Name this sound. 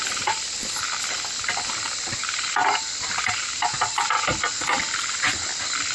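frog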